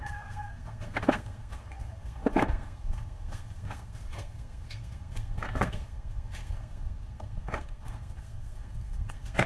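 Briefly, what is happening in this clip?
Hands working stiff copper wire jumpers onto plastic miniature circuit breakers: scattered clicks, taps and rustles over a low steady rumble.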